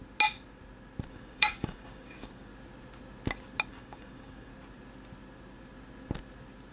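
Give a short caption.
A metal utensil knocking and clinking against the sides of a glass 4-cup measuring cup while stirring thick peanut butter and powdered sugar: about a dozen separate clinks at irregular intervals, some ringing briefly, over a faint steady hum.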